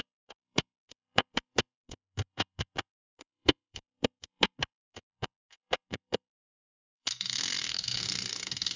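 Small neodymium magnetic balls snapping onto a magnetic-ball wall in sharp metallic clicks, about three or four a second at an uneven pace, then, after a short pause near the end, a dense continuous rattling noise.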